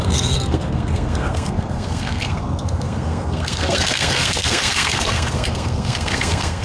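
Hooked coho salmon splashing and thrashing at the surface beside a kayak while it is played to the landing net, with heavier splashing about halfway through, over a steady low rumble.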